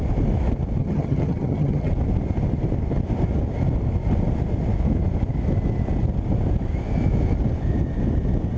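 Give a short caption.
Yamaha DragStar Classic's V-twin engine running steadily at cruising speed, mixed with heavy wind rush on the camera microphone.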